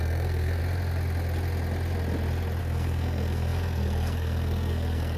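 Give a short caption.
Heavy diesel engine of earthmoving machinery running steadily at low revs, with a low, even note.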